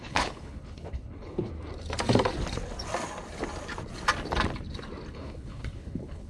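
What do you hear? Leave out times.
Sail cloth and rope being handled at a small sailboat's boom.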